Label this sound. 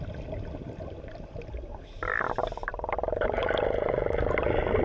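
underwater noise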